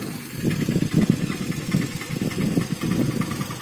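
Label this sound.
engine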